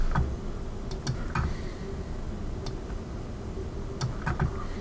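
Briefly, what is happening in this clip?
Computer keyboard and mouse clicks.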